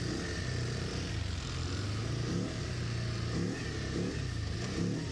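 ATV engine running, with the throttle blipped in a string of short revs that rise and fall over a steady engine hum.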